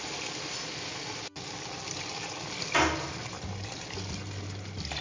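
Cupfuls of chicken broth being poured from a mug into a pot of sautéed rice and vegetables, the liquid splashing in. There is one sharper, louder sound about three seconds in.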